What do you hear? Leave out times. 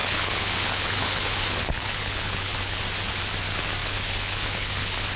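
Steady hiss and a low hum of an old optical film soundtrack, with nothing else playing.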